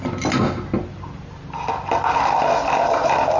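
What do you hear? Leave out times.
Syrup pump pressed into a plastic tumbler for a pumpkin spice latte.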